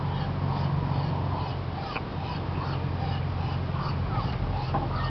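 Muscovy duckling peeping: a rapid run of short, high calls, over a steady low hum.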